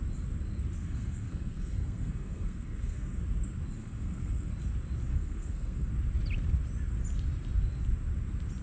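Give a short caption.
Steady low outdoor rumble with a thin, steady high-pitched tone over it, and faint short chirps from small birds such as sparrows, scattered through.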